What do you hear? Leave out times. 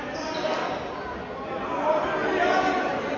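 Spectators talking among themselves in a large, echoing school gym, with a basketball bouncing on the hardwood court a few times.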